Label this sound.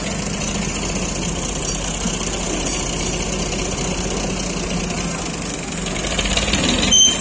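tractor engine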